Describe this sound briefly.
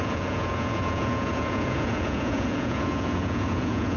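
Diesel locomotive engine running steadily.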